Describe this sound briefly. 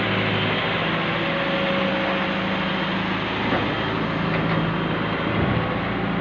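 Wheeled excavator's diesel engine running steadily as its bucket digs out a deep pit.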